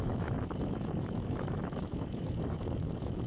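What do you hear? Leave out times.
Loud, steady low rumble of wind buffeting the microphone.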